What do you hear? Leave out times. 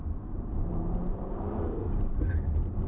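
Racing car engines revving and accelerating, their pitch sweeping up and down, loud throughout.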